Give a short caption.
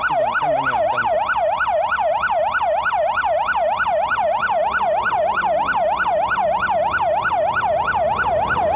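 Emergency vehicle siren sounding without a break.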